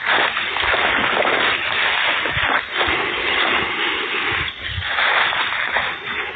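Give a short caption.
Footsteps walking over dry leaf litter and dead grass, a steady run of short irregular rustling steps.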